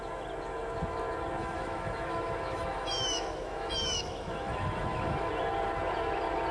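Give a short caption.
Distant locomotive air horn, a five-chime chord held in long blasts, growing slowly louder as the train approaches.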